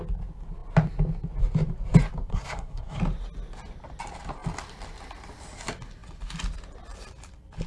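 Hands opening a cardboard trading-card hobby box: a string of sharp cardboard cracks and snaps as the box is pulled open, then a longer rustle of foil-wrapped card packs being lifted out of it.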